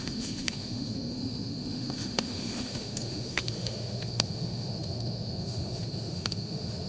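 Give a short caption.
A steady high chirring of insects, one unbroken note throughout.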